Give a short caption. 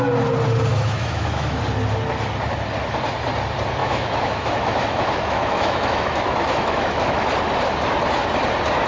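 Indian Railways WDP4D diesel locomotive approaching. Its multi-note horn sounds four long blasts in two pairs, and its EMD two-stroke engine drone grows louder.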